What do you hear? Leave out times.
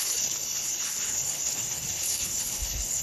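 Insects in summer woodland keep up a steady, high-pitched chorus with a low wind rumble beneath.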